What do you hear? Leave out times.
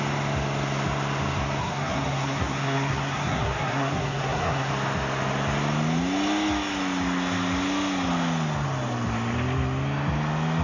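Porsche 996 Turbo's twin-turbo flat-six.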